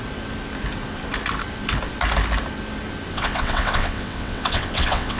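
Computer keyboard being typed on: short clusters of key clicks, a few keystrokes at a time, with pauses between the groups.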